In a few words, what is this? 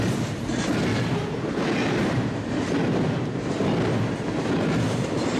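freight train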